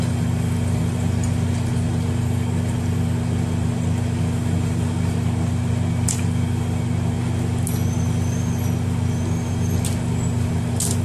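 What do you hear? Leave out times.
A steady low machine hum, with a few faint clicks and taps now and then from fish and rice being picked apart by hand.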